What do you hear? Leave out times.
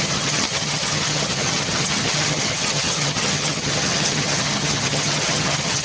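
Heavy rain falling steadily during a thunderstorm, with a low rumble of ongoing thunder underneath.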